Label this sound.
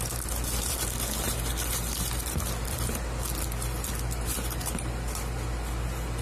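aluminium foil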